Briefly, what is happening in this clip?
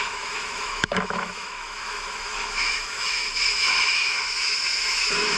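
Steady rush of water spraying from a fire hose, with an engine running underneath.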